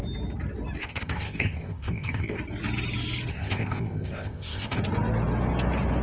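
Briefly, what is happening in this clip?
Engine of an old four-wheel-drive jeep running, heard from inside its cabin.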